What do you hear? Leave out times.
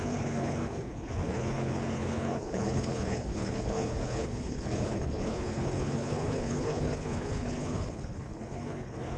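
Dirt late model's V8 engine at racing speed, heard from inside the car.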